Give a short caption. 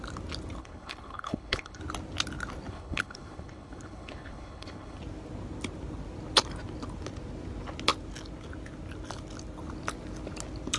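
Close-up mouth sounds of eating crispy pata (deep-fried pork leg): wet chewing with irregular sharp crunches and crackles, plus the crisp skin being torn apart by hand.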